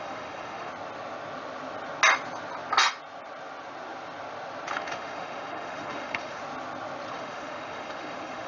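Chopped celery boiling in a stainless steel pot of salted water, a steady hiss. About two and a half seconds in come two sharp, loud clatters of kitchenware close together, and a few fainter knocks follow as the celery is stirred with a wooden spoon.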